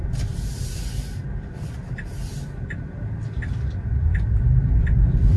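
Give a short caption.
Cabin of an electric Tesla Model 3: low road and tyre rumble that fades as the car slows to a stop at a stop sign and builds again as it pulls away.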